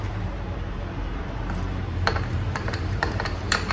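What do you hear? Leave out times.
A long metal spoon stirring iced drinks in tall glasses, clinking irregularly against the ice cubes and the glass, over a steady low hum.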